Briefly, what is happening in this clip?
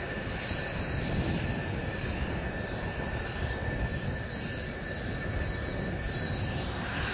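Kawasaki T-4 trainer's twin turbofan engines running at ground idle: a steady jet hiss with a constant high whine.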